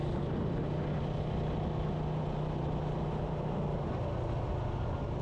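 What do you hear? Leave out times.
Suzuki Raider 150's single-cylinder four-stroke engine running steadily while riding, heard from the rider's position with wind and road noise.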